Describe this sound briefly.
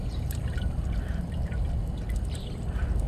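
A thin stream of water falling from an outdoor tap and splattering onto stone, a steady trickle with many small irregular drips and splashes.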